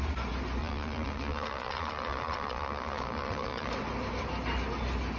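A machine running with a steady low hum. A rushing noise swells about one and a half seconds in and fades out over the next couple of seconds.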